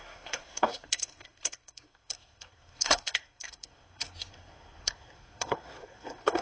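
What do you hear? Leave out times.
Wrench clicking and clinking against metal in irregular bursts as a backup-light switch is turned tight into its threaded hole in short strokes.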